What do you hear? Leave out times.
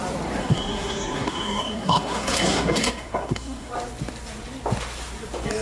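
A sampled spoken voice with room clatter, laid over the opening of a lo-fi hip hop track.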